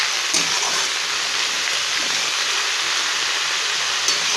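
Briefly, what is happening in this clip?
Chopped spinach sizzling in hot oil in a kadai while a spatula stirs and tosses it.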